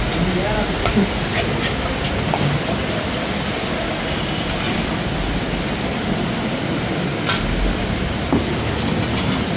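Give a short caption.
Steady rain falling, an even hiss, with scattered light clicks.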